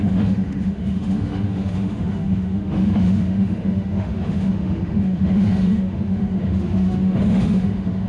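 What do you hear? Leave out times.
Toyama Chiho Railway 10030-series electric train running, heard from inside the cab: a steady low rumble of wheels and motors, a faint slowly rising whine, and scattered clicks over the rail joints.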